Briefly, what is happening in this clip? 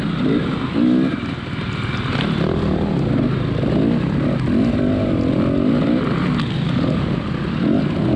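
Off-road dirt bike engine being ridden hard, its pitch rising and falling over and over as the throttle is opened and closed.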